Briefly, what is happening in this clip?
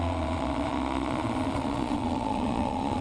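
FPV quadcopter's electric motors and propellers whining steadily, heard from on board.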